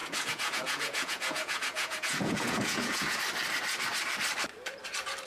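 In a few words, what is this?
hand sanding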